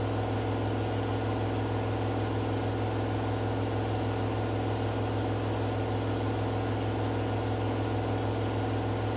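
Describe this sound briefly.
Hoover Dynamic Next front-loading washing machine spinning its drum at high speed in the final spin of a cotton cycle: a steady motor hum with a fixed whine above it, unchanging throughout.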